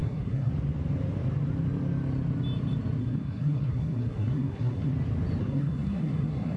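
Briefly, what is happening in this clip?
Avro RJ85's four Honeywell LF507 turbofan engines at takeoff power as the jet rolls down the runway and lifts off: a loud, steady low rumble.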